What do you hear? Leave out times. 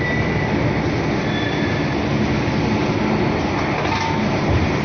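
EVA shoe-sole injection moulding machine running: a loud, steady mechanical din with a constant high whine, broken now and then by short sharp clicks or hisses.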